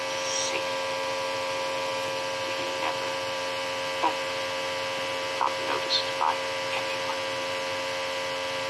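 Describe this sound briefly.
Steady electrical mains hum made of several fixed tones.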